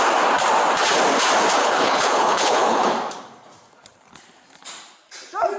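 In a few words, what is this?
gunfire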